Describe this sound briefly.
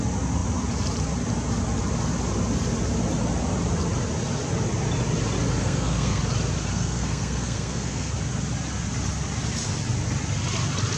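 Steady low rumbling outdoor background noise with no clear single source, heaviest in the bass.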